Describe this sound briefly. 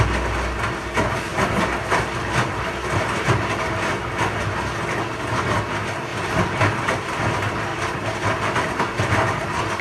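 Zanussi ZWF844B3PW front-loading washing machine tumbling a wet load of towels in its drum during the wash, with an irregular run of sloshing and small knocks.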